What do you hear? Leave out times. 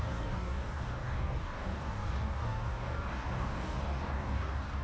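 Wind buffeting the microphone of a camera on a moving bicycle: a steady low rumble.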